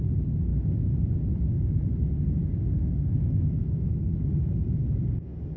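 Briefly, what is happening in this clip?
Airliner cabin noise from a window seat over the wing: a steady low rumble of the jet engines and the aircraft rolling on the runway.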